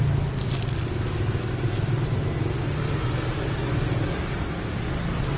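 Steady low rumble of a road vehicle's engine running in the street. About a second in, a short crackle of crusty baguette crunching as it is bitten into.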